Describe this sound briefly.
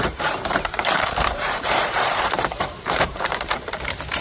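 Thin split-bamboo strips clicking, rustling and knocking against one another as they are woven by hand into a flat mat. The clatter comes irregularly.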